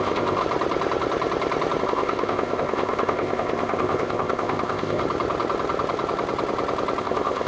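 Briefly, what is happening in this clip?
Small boat engine running steadily with a fast, even beat.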